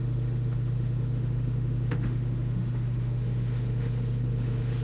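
Steady low electrical hum with a few evenly spaced overtones, and one faint click about two seconds in.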